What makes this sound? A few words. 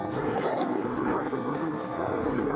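jet engine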